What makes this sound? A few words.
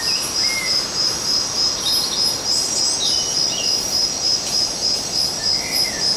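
crickets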